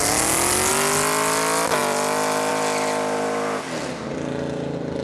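Chevrolet Camaro ZL1's supercharged V8 revving hard through a burnout, its rear tyres spinning and squealing. The engine pitch climbs, holds high for about two seconds, then drops back about three and a half seconds in.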